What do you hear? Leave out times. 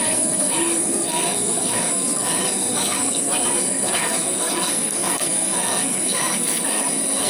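Rural evening field ambience: a steady high-pitched drone over a faint hiss.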